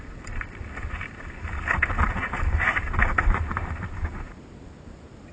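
Mountain bike clattering over rough, rocky trail: a dense run of knocks and rattles, loudest in the middle and easing off about four and a half seconds in. Wind rumbles on the microphone throughout.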